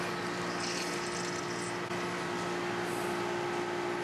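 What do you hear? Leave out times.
A steady machine hum with several held tones, with a few faint scrapes and clicks of a knife and fork working on a metal roasting tray.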